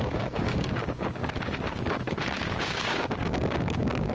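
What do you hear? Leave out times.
Three Mercury Verado 300 outboards running at speed with the boat on plane, a steady whine under heavy wind noise on the microphone.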